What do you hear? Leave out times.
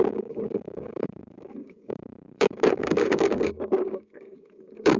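Muffled underwater water noise picked up by a camera in its housing: a steady low rushing and swirling as the diver moves through the water.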